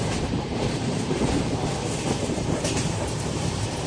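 Passenger train running along the track, heard from inside a coach at an open barred window: a steady noise of the wheels on the rails and the moving carriage, cutting in just after the start.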